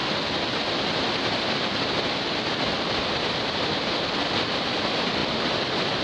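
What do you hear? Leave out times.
Fast river rapids rushing: a steady, unbroken noise of whitewater that holds even throughout.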